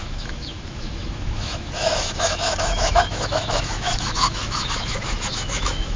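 Knife sawing back and forth through a shark's body on a wooden cutting board: quick scraping strokes, about five a second, starting about two seconds in and stopping near the end.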